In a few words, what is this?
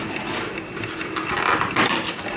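paper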